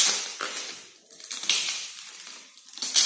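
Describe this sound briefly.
Clear plastic bag crinkling and rustling in irregular bursts as it is pulled up and off a desktop printer.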